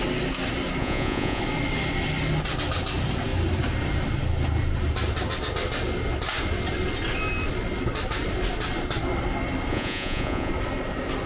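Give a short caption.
Inverter resistance spot welder working on a car's steel body panel: a steady hum and hiss.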